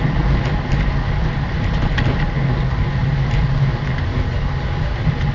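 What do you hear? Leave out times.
Steady low rumbling noise of a road bike being ridden uphill: tyres rolling on tarmac and wind on the microphone, with faint scattered ticks.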